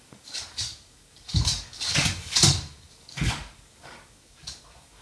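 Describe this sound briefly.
A Boston Terrier's paws and claws knocking and scrabbling on a hardwood floor and against a wall as it jumps up at the wall: about a dozen short, irregular thumps.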